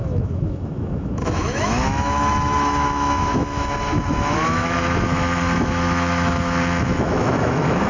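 FPV quadcopter motors and propellers whining, the pitch following the throttle. It falls at first, then rises about one and a half seconds in and holds steady, steps up a little about four and a half seconds in, and drops away near the end.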